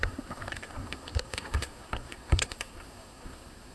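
Footsteps crunching on a gravel track: a soft thud every step or so with small gravel clicks, fading out about two-thirds of the way through.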